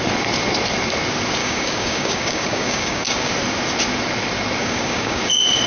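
Weimaraner puppy playing with rubber toys: a few sharp taps and clicks as the toys knock about. About five and a half seconds in, a brief high squeak from a squeaky toy.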